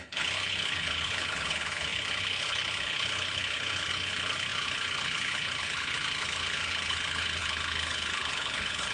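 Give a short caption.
Cordless impact wrench set to reverse, loosening a fastener on a truck's front suspension. It gives a few short bursts.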